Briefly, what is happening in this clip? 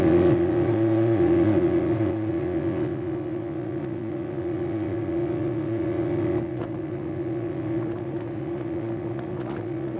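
Boat engine running with a steady, unchanging hum.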